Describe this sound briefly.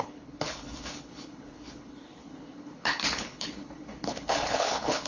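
Rustling, scraping and clatter of a sugar container being handled on a kitchen counter.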